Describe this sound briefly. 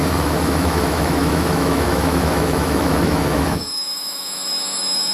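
Homemade propane-fuelled jet engine with an electrically driven 3D-printed centrifugal compressor running steadily: a loud roar of air and combustion under a steady high whine.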